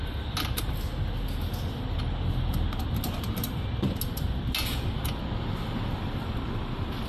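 Light clicks and rattles of parts being handled and fitted during assembly, with two sharper knocks about four and five seconds in.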